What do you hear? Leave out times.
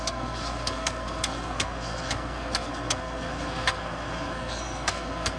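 Diesel engine of a crawler-mounted drainage tile plow running steadily under load as it lays corrugated plastic drain pipe.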